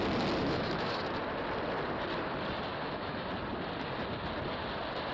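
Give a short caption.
Strong wind buffeting the camera's microphone, a loud, steady rush and rumble without any pitched sound.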